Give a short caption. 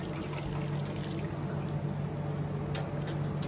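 Mughlai paratha deep-frying in a large iron kadai of oil.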